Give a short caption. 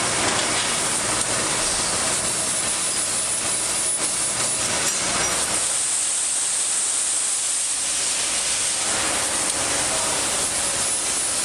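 Industrial CNC laser cutter cutting sheet steel: a steady hiss from the cutting head and machine. A faint high-pitched whine comes and goes above it.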